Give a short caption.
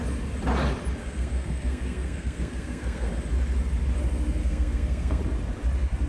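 Train running past on nearby rails.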